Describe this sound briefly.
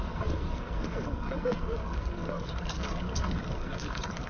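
Shallow river water running and trickling around stepping stones, with a few light clicks scattered through it.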